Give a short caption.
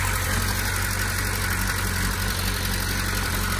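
Komatsu D20P bulldozer's diesel engine running steadily.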